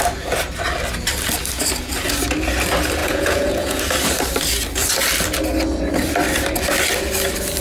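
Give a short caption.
Hands unboxing a cardboard trading-card mega box: a continuous run of crinkling, rustling, scraping and light clicks as the wrapping is torn off, the box flaps are opened and the card packs are pulled out.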